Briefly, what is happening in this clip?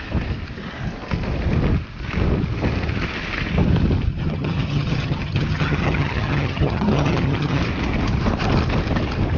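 Mountain bike descending a dirt forest trail at speed: wind buffeting the action camera's microphone over the rumble of tyres on dirt, with frequent knocks and rattles as the bike runs over roots and rocks.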